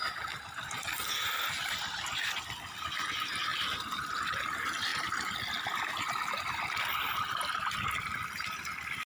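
Irrigation water trickling steadily into a flooded rice paddy, with a faint high steady tone over most of it.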